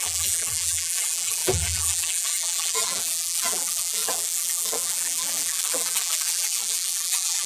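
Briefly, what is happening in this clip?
Pork sizzling as it fries in a pan.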